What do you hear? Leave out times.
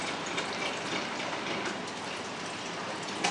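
Soft-serve ice cream machine running in its cleaning mode, a steady mechanical rush, while rinse water is let out through the dispensing valves into a jug.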